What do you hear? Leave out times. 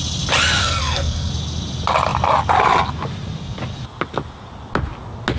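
Cordless drill whirring in short bursts as screws are driven out of the wooden concrete-form boards.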